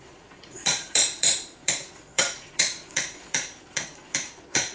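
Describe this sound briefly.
Knife blade striking a plate again and again while slicing hard-boiled eggs: quick runs of sharp clicks with short pauses between them.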